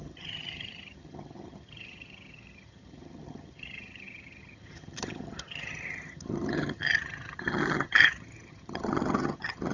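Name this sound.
cat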